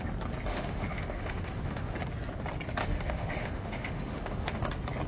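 Outdoor street ambience: a steady low rumble with scattered small clicks and faint distant voices.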